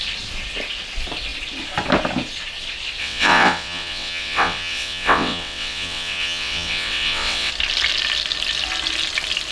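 Chapli kababs frying in hot oil in an enameled cast-iron pan: a steady sizzle, a little stronger toward the end. A few short sharp knocks come in the first half, the loudest about three seconds in.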